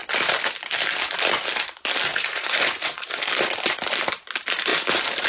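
Clear plastic packaging crinkling and rustling irregularly as hands work at a wrapped bundle of small plastic bags of diamond painting drills, with a brief pause about one and a half seconds in.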